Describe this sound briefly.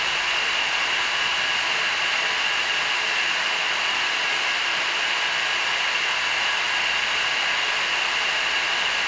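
Steady hiss with a faint high whine, unchanging throughout.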